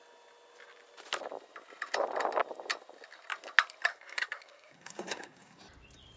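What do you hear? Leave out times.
Sharp metallic clicks, knocks and scrapes as screws are undone with a hex key and the sheet-metal cover of an electric poultry scalder's control box is worked loose.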